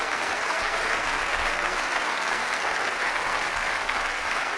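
A large auditorium audience applauding steadily.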